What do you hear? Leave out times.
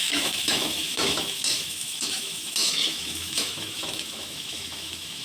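Shrimp and garlic sautéing in oil in a stainless steel wok: a steady sizzle.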